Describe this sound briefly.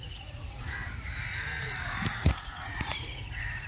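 Birds calling in the background, crow-like caws among them, over steady outdoor ambience.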